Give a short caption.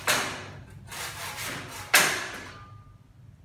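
Hand tool working oak wood.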